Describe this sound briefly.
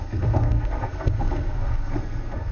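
Wind rumbling on the microphone over water rushing along the hull of a six-person outrigger canoe as the crew paddles, with a few sharp knocks.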